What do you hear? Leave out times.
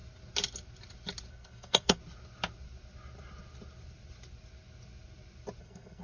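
Small metal clicks and clinks as a Hogue Deka folding knife is put back together: the pivot is fitted and screwed down with a small driver, and the parts and tool tap against each other.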